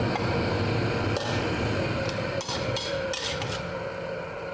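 Metal spatula scraping and knocking against a steel wok while stir-fried spinach is scooped out onto a plate, with a few sharp clanks about halfway through and shortly after, over a steady background hiss.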